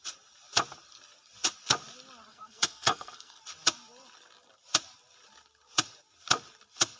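Sheaves of harvested rice beaten by hand against a slatted wooden threshing rack: sharp slaps about a dozen times at an irregular pace, as two threshers swing in turn.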